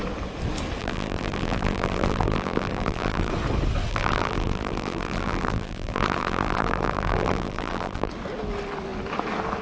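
Wind buffeting an action camera's microphone as a mountain bike descends a dirt singletrack, with a steady low rumble of tyres rolling over the trail. A faint steady hum comes in near the end.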